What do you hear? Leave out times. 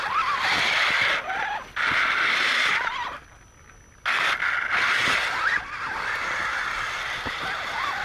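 Electric motors and geared drivetrains of radio-controlled rock crawlers, an Axial Wraith and a Twin Hammer, whining as they climb over rocks.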